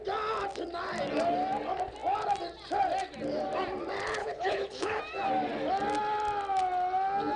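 Church congregation shouting and crying out in praise, many voices overlapping. One long, wavering cry is held near the end.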